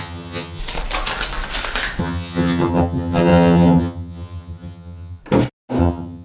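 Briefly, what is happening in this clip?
Paper banknotes rustling and clicking as they are handled.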